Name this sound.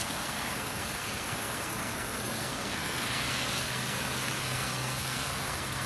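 engine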